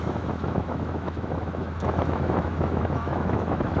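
Steady road and engine noise heard inside a car cabin while cruising: a constant low drone under a dense rumble of tyres and wind.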